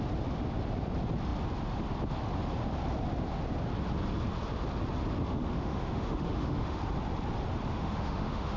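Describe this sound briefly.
Steady rushing road and wind noise of a car driving at a constant speed.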